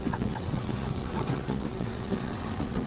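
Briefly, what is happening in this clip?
Nissan minivan's engine idling close by, a steady low hum.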